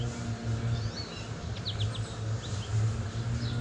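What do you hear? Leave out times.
Small songbirds chirping and calling.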